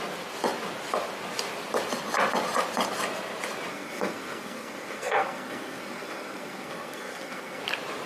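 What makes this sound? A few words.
spoon stirring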